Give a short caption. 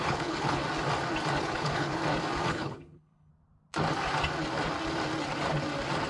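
Starter motor cranking a Ford 8N tractor's four-cylinder engine in three long runs.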